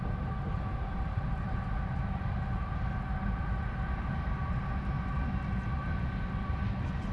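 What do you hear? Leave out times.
A train passing on nearby tracks: a steady low rumble with a few steady high tones over it, keeping up without a break.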